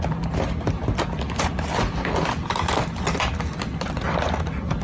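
Plastic toy packaging and cardboard box crinkling and crackling as they are handled and pulled open, with irregular sharp clicks and a sharper snap about three seconds in.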